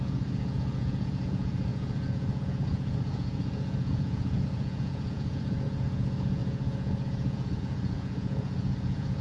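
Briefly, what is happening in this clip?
Steady low hum of a TER regional train's running noise, heard from inside the passenger car.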